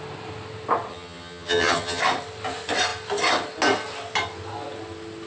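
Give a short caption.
A metal spatula scrapes and clanks against an aluminium kadai as the masala is stirred.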